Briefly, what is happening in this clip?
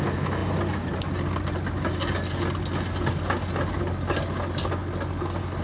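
Yanmar 3TNE88 three-cylinder diesel of a Kobelco SK40UR mini excavator running steadily, its note shifting a few times as the boom and arm are worked hydraulically.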